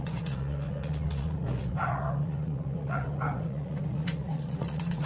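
Kitchen knife slicing salmon on a wooden cutting board, with short sharp knocks of the blade against the board, over a steady low hum. A dog whimpers briefly a few times, about two seconds in and again a second later.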